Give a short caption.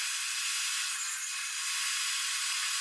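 Table saw running while a crosscut sled carries an MDF panel through the blade, heard only as a thin, steady hiss with its low rumble cut away.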